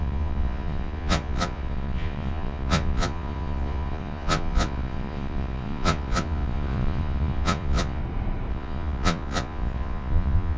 parking meter broken down. coin slot opening and closing continuously.